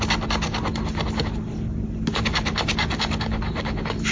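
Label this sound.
scratch-off ticket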